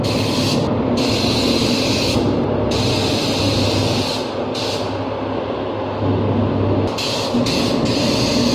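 Gravity-feed compressed-air spray gun hissing in repeated bursts as the trigger is pulled and released while paint is sprayed onto an alloy wheel rim, with a longer pause about five and a half seconds in.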